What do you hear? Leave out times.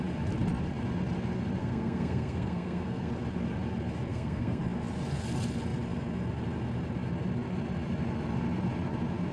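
A moving car's engine and tyre noise heard from inside the cabin, a steady low rumble.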